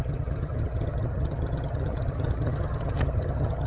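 Harley-Davidson Sportster 883's air-cooled V-twin running at low revs, a steady rapid throb, while the bike rolls slowly. A single short click comes about three seconds in.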